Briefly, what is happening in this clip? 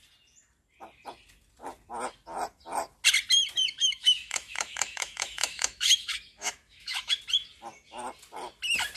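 Javan myna singing: a varied stream of rapid clicking, chattering, squawky and short whistled notes.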